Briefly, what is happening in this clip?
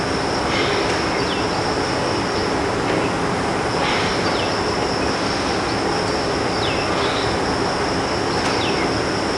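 Steady high-pitched insect drone, like crickets.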